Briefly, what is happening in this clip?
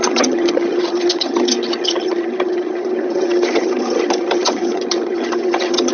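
Damp scrubbing sponge rubbing and dabbing over fresh patching plaster on a ceiling, giving faint irregular scratchy clicks and scrapes over a steady low hum.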